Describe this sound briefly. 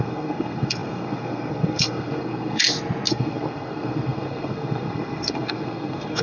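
Scattered light, sharp clicks of small screws and a screwdriver being handled over a plastic parts tray and the laptop chassis during reassembly, about nine in all.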